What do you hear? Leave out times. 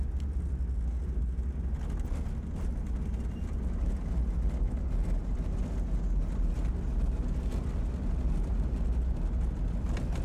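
4x4 vehicle driving on a rough dirt track: a loud, low, steady rumble.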